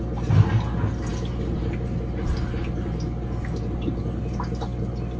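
Aquarium water dripping and trickling over a steady low equipment hum, with small faint ticks throughout. A single soft low thump comes just under half a second in.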